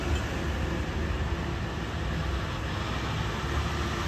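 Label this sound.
tractor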